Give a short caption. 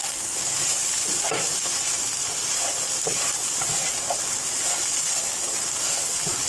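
Mixed vegetables sizzling in butter in a nonstick frying pan while a silicone spatula stirs and scrapes them, with a few light clicks of the spatula against the pan.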